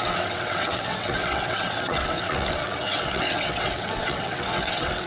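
Wooden spoon stirring wet lamb mince in an open pressure cooker, the mince simmering and bubbling as its cooking water boils off, with a few light knocks of the spoon against the pot.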